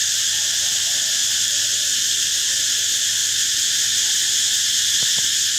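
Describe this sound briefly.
Cicadas buzzing in one steady, unbroken high-pitched drone.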